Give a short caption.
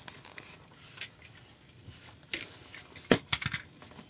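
Scattered clicks, taps and light rustling of things being handled and moved.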